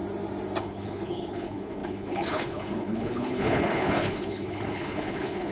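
Industrial sewing machine's motor humming steadily while fabric is handled at the needle. Short noisy bursts come about two and three and a half seconds in.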